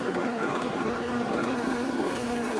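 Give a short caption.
Drill press running steadily, its 5/32-inch bit drilling small holes through a wooden template board.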